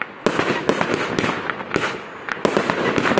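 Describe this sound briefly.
X-CITE Night Ghost (BK6828) firework cake firing: a dense, rapid barrage of shots and bursts that starts abruptly and keeps going, with brief lulls a few times.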